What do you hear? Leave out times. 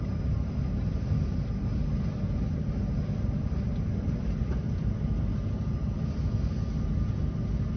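Renfe Class S120 high-speed train running, a steady low rumble of running noise heard from inside the coach.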